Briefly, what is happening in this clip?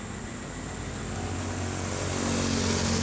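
A motor vehicle passing on the road.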